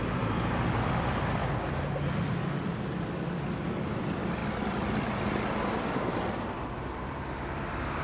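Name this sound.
tractor engine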